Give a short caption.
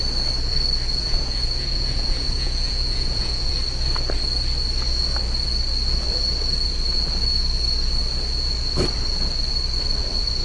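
A chorus of crickets singing, one steady high-pitched trill that never stops, over a low rumble.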